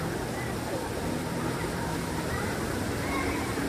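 Steady rush of running water through a children's tube water slide and play structure, with faint voices in the background.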